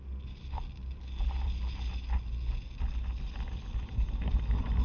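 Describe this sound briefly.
Miniature railway train running along the track: a rolling rumble with frequent clicks and clatter from the wheels on the rails, with wind on the microphone.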